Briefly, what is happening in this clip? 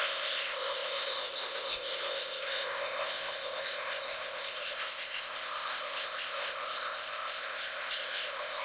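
Handheld angle grinder cutting grooves into red clay bricks: a steady, loud gritty cutting noise over a motor whine that wavers up and down in pitch as the disc bites into the brick.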